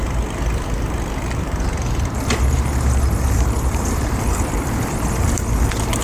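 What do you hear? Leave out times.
Steady wind and road rumble on a clip-on lavalier mic while riding a bicycle.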